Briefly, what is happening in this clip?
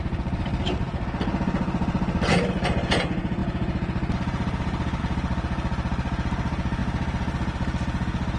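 Woodland Mills HM130max sawmill's gas engine running steadily, with a few sharp clanks.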